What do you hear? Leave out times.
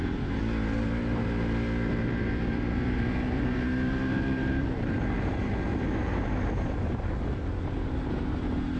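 Bajaj Pulsar NS200's single-cylinder engine pulling uphill under load, its pitch climbing under throttle and dropping back, again and again through the ride.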